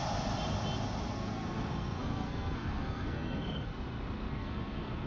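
Steady road vehicle noise, mostly a low rumble.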